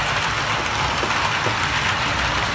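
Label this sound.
model train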